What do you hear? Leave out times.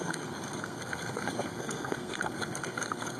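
Pembroke Welsh Corgi wallowing in a wet mud hole: scattered small wet squelches and clicks at irregular moments over a faint steady hiss.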